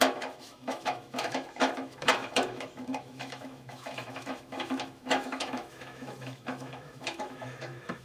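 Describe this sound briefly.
Hands and a screwdriver working on a furnace blower motor's wiring and metal housing.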